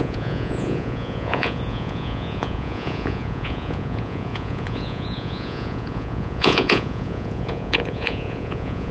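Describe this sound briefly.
Sparse, short clicks and taps of an Allen wrench working a clamp bolt on a truck bed-cover rail as it is tightened.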